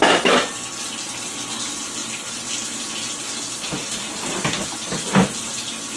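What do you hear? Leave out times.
Kitchen faucet running steadily into a stainless steel sink, with a few short knocks and clatters of dishware being handled.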